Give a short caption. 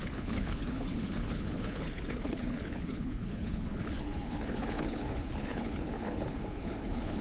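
Ride noise of a bike going off road.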